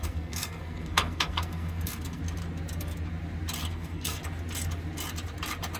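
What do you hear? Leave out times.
Irregular metallic clicks and clinks of a hand wrench working the sway bar link nut on a van's front suspension.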